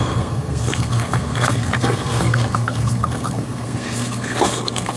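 Boxer mother licking and nibbling her newborn puppies: soft wet licking and chewing noises in scattered small clicks, with one sharper, louder click about four and a half seconds in. A steady low hum runs underneath.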